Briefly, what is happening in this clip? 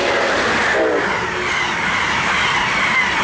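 Amtrak passenger train of stainless-steel Amfleet coaches passing at speed.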